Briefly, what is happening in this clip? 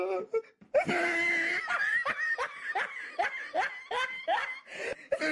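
Hearty laughter.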